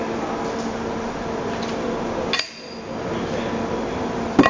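Heavy steel track hardware being handled on subway track: two sharp metal clanks, one a little past halfway and a louder one near the end, over a steady hum.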